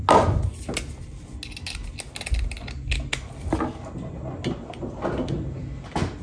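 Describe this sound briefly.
Metal clinks, clicks and knocks of hand tools and parts on a Carlin oil burner's nozzle line and electrode assembly while the nozzle is being changed with a nozzle wrench.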